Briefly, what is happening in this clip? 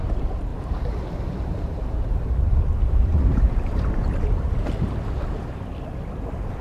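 Wind buffeting the microphone as a steady low rumble, with the rush of open sea around a sailing yacht.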